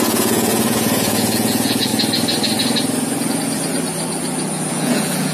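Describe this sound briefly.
A motor vehicle engine runs nearby.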